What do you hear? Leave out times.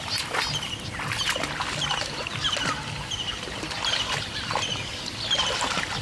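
Small birds chirping in short repeated calls, with the splash and swish of legs wading through shallow, weed-covered water.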